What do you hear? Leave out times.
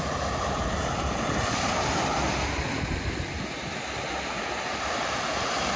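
Small waves breaking on a sandy beach, with wind rumbling on the microphone.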